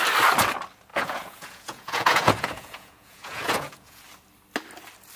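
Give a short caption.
Gear being handled on a pickup's tailgate and bed liner: rustling swishes of clothing and gear.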